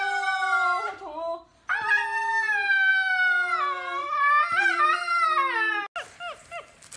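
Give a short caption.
A husky howls in two long, wavering cries with a pause between them.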